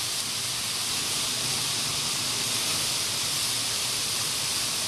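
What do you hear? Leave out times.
Beef burger patties sizzling steadily in their fat on a stainless flat-top griddle, a dense even hiss, with a steady low hum underneath.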